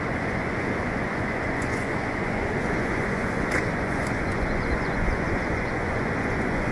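Steady, even rushing of river current flowing past a wading angler, with a couple of faint clicks about two and four seconds in.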